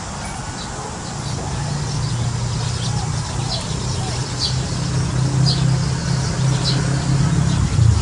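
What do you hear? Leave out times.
Birds chirping and calling.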